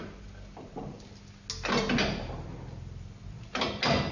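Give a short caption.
Beta 3027-10 hydraulic workshop press being worked to push the crank assembly out of a Brose S e-bike motor's alloy casing: a few light metal clicks.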